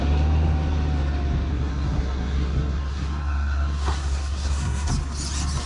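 Wind buffeting an outdoor microphone: a steady, heavy low rumble. In the last couple of seconds a scratchy hiss and a few sharp knocks join in as the fishing pole is handled and lifted.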